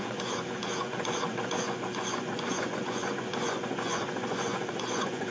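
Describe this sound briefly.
Hand file rasping in light, repeated strokes against a pipe maker's spoon bit turning in a small metal lathe, over the lathe's steady motor hum. The filing is smoothing the bit's ball-nosed profile and taking down the file marks.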